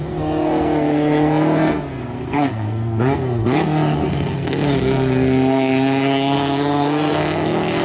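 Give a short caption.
Triumph Spitfire's four-cylinder engine revving hard on an autocross course.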